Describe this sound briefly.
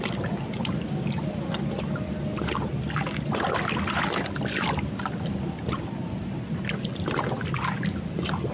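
Water lapping and sloshing against a small outrigger boat over a steady low hum.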